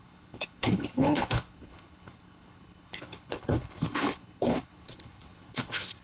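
Clicks, taps and light rustling from handling a clear acrylic stamp block and an ink pad on a craft mat. The sounds are scattered, starting about half a second in.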